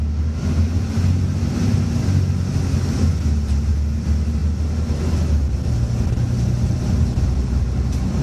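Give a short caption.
Scania N94UB single-deck bus engine and automatic driveline running under way, heard from inside the passenger saloon.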